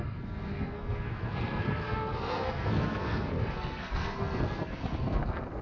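Racing car's engine pulling hard uphill as it passes, its pitch rising and dipping with the revs and strongest in the middle, over heavy wind buffeting the microphone.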